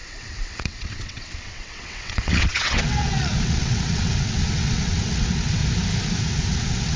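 Steady heavy rush of a big glacial-river rapid at high water, coming in suddenly about two and a half seconds in. Before it, a quieter stretch with scattered knocks and thumps.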